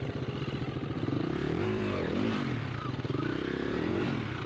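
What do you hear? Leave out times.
Motocross dirt bike engine being ridden hard, revving up and dropping back over and over as the throttle is opened and closed.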